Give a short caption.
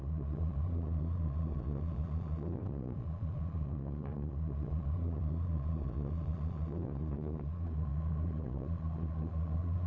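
Wind buffeting the microphone on a moving ferry's deck over the steady low drone of the ferry's engines, with a steady higher hum running through it.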